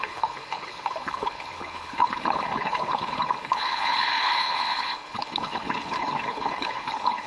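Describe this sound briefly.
Underwater scuba diving sounds: a diver breathing through a regulator.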